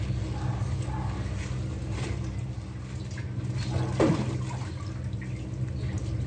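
Water running, over a steady low hum, with a short rising squeak about four seconds in.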